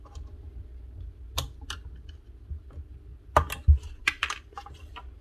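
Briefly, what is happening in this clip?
Light, irregular clicks and taps of a screwdriver and fingers on the plastic housing and small parts of a Makita DSS611 circular saw being taken apart.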